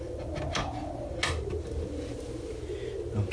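Two sharp clicks about two-thirds of a second apart, the second the louder, as speaker cable connectors are handled and plugged back in. A steady low hum sits underneath.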